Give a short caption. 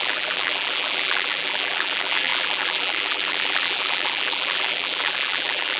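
Onions, eggplant and green pepper sizzling steadily in a frying pan while being stirred: an even hiss of vegetables sautéing.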